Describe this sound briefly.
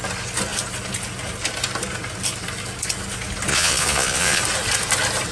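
Honda four-stroke outboard motor running steadily, with scattered clicks and rattles from crawfish and traps being handled in the boat's metal sorting tray.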